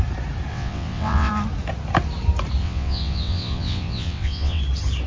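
A small bird chirping in the background: a quick run of short, high, falling chirps about three seconds in. Earlier there is a brief pitched call and a single sharp click.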